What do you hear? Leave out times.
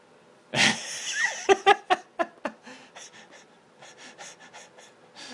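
A cat scrambling on a stepladder.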